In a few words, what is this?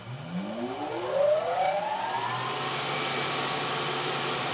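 lathe spindle motor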